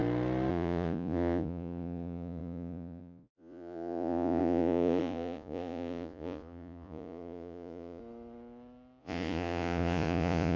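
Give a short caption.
KTM 690 SMC R's single-cylinder four-stroke engine revving under riding, with quick sharp rev blips, brief dips at gear changes and revs falling away between them. The sound comes in separate short clips, each fading in or cutting in suddenly, the last one louder with more rushing noise over the engine.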